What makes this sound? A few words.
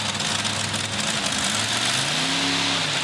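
truck engine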